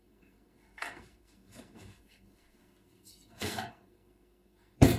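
Kitchen utensils and cookware being handled: a few soft knocks and scrapes, then a sudden loud clatter near the end.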